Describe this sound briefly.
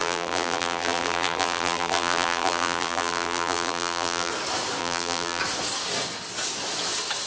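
Reinforcing wire mesh panel welding machine running at speed: a steady mechanical clatter with a regular series of sharp clicks as it cycles, and a hiss mixed in.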